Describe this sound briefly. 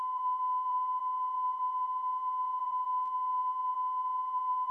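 Steady line-up reference tone recorded with colour bars at the head of a videotape: one unwavering high beep held throughout.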